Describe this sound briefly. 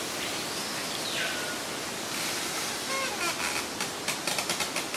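Humid tropical forest ambience: a steady hiss.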